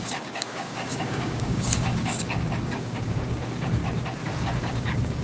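A Maltipoo panting, with a few short snips of grooming shears cutting its ear hair.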